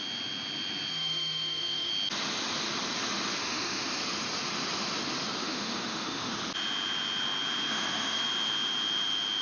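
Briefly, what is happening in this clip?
Antonov An-148's twin D-436-148 turbofan engines running at low taxi power: a loud steady rush with a high whine over it. The sound changes abruptly several times.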